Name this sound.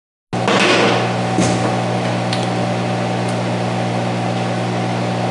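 mechanical hum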